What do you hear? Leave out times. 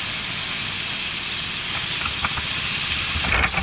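Harley-Davidson Street Bob's V-twin engine running on the move, under a steady rush of wind over the microphone.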